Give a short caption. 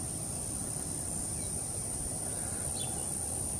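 Steady high-pitched insect chorus, with a few faint, short chirps from small birds scattered through.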